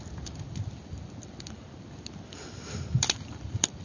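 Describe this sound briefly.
Sparse crackles and sharp snaps of dry twigs around a small campfire of straw and sticks, scattered irregularly over a faint low rumble.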